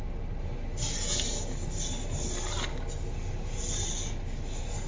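Soft rubbing and rustling of a hand handling a tablet and brushing against denim, in several short patches, over a faint low rumble.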